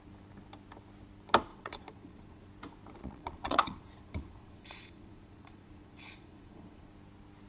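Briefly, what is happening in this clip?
Hand ratchet and socket clicking and metal tools clinking in irregular short bursts while a bolt is worked at the serpentine belt tensioner, over a steady low hum.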